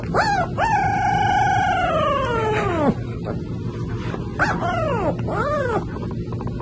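A puppy howling: a few short yelps that rise and fall in pitch, then one long howl held steady for about two seconds before its pitch drops away, then three more short yelps.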